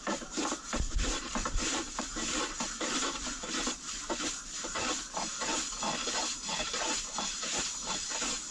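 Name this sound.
goat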